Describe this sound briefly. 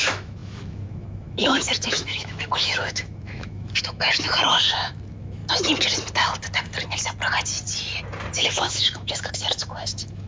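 Whispered speech in several short phrases with pauses between them, over a faint steady low hum.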